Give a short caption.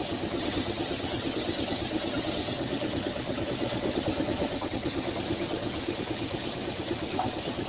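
Automatic wall-painting machine running: a steady mechanical hum with a strong high hiss as its spray gun sprays and the carriage travels along chain-driven rails.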